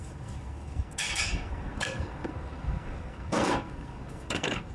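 A few short, irregular knocks and clatters of hard plastic pipe fittings and tools being handled and set down, the loudest about three and a half seconds in.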